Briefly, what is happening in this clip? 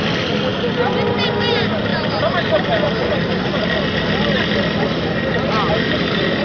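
Voices talking continuously over the steady hum of vehicle engines.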